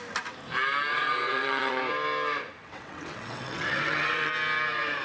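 Calves mooing: two long moos, each rising then falling in pitch, with a third starting near the end.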